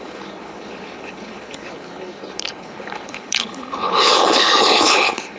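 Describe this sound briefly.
Close-miked mukbang eating sounds.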